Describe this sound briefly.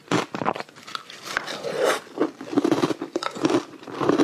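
Frozen ice slabs being bitten and chewed.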